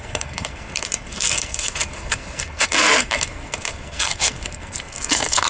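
Plastic stretch film crackling and rustling as it is pulled and wrapped tight around a grafted mulberry stem, with three longer rasping rustles and small crackles between.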